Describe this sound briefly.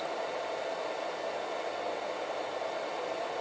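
Balance charger's keypad beeps.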